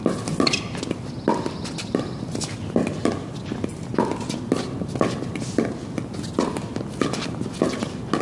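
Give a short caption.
Pickleball rally.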